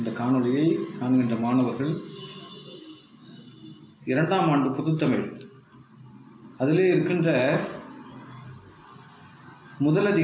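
A man speaking Tamil in short phrases separated by pauses of a second or two, over a steady high-pitched hiss that runs underneath throughout.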